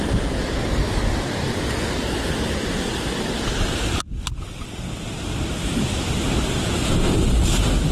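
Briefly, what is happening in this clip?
Ocean swell surging through a rocky blowhole and sea cave, a steady rush of water with wind buffeting the microphone.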